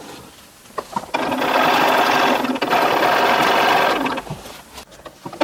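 Bernina 570 QE sewing machine stitching binding in stop-start runs. It stops at the start, runs for about three seconds from a second in, stops again, and starts up once more near the end, with a few light clicks in the pauses.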